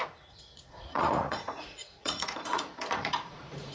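Padlock and metal door latch clinking and rattling as a door is locked: a loud clatter just over a second in, then a run of lighter clicks.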